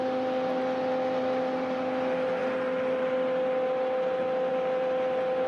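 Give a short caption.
Stationary thickness planer running with a steady, multi-toned hum.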